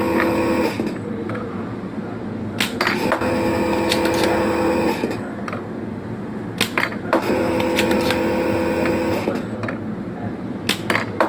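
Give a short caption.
Small electric desoldering tool working on the pins of a circuit board's tactile switches.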